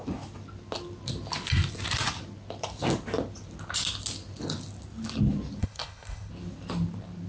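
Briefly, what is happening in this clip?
Close-miked chewing of rice and fried fish eaten by hand.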